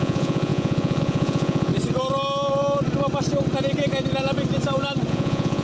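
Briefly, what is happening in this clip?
Small outrigger boat's engine running steadily under way, with a man's voice heard over it at times.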